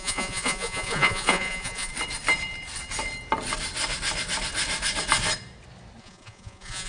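Heavy wire brush scrubbing rust scale off a Dodge Ram 1500's bare front wheel hub and lug studs in quick back-and-forth scratching strokes. It pauses about five and a half seconds in and starts again near the end.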